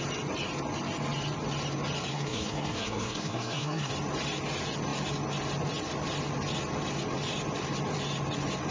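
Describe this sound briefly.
Laser engraver raster-engraving a rubber stamp sheet: the head shuttles back and forth.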